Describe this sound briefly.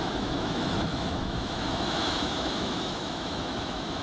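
Heavy ocean surf surging and crashing into a rocky limestone inlet: a continuous rush of churning water that swells louder several times.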